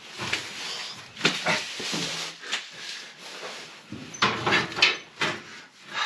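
A new 22-gallon metal fuel tank being shoved up into place beneath a van: repeated knocks and scrapes as it bumps the frame and hoses, mixed with a man's short straining grunts.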